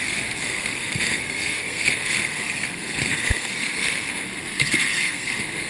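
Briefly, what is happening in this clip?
Motorboat running through choppy sea, heard from a camera mounted low on the hull: a steady rush of wind and splashing spray.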